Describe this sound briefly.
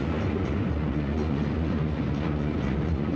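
Freight cars of a Southern Pacific train (boxcars, a lumber car, tank cars) rolling steadily past close by: a continuous rumble of steel wheels on rail with clickety-clack over the rail joints.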